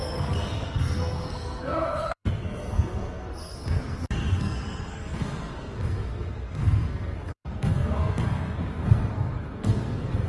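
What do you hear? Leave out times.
A basketball dribbled on a hardwood gym floor, bouncing repeatedly, with sneakers squeaking sharply as the players cut and move. The sound drops out abruptly several times.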